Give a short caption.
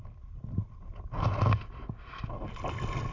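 Water sloshing and splashing in surges.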